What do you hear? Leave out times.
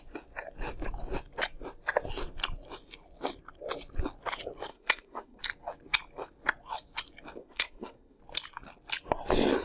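Close-up chewing and crunching of a mouthful of Fruity Pebbles cereal in milk: a dense run of short, crisp crunches.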